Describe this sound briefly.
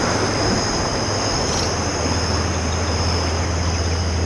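Insects chirring steadily in a continuous high-pitched chorus.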